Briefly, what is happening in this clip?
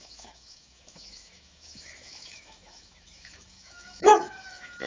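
Grey toy pig giving short grunting pig noises in bursts as a German shepherd mouths and presses it. There are about half a dozen grunts.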